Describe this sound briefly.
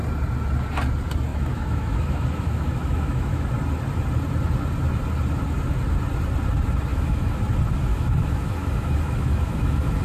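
Car engine running low and steady as the tyre rolls slowly over an aerosol can of shaving foam.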